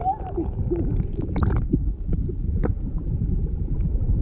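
Turbulent, bubble-filled water rushing over rocks, heard from underwater through a GoPro's housing: a dense low rumble with scattered pops and clicks, and a few short squeaky gurgles in the first second.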